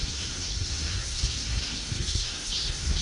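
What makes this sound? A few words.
insect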